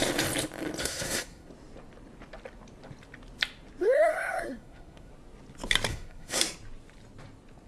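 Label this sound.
eating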